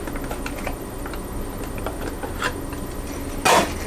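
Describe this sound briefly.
Hands handling trading cards and a clear plastic card holder: faint small clicks and taps.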